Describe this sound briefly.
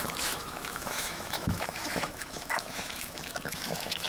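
Bullmastiff puppies eating soft, mushy puppy food from a shared bowl close to the microphone: irregular wet smacking and chewing clicks.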